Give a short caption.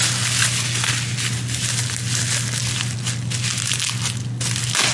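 Plastic bubble wrap crinkling and rustling as it is handled and unwrapped from a bottle, in irregular bursts with short pauses.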